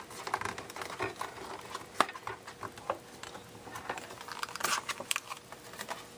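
Plastic and cardboard packaging being handled: crinkling, rustling and small irregular clicks as the clear plastic tray is worked open and the earbuds in their plastic bag are taken out, with one sharper click about two seconds in.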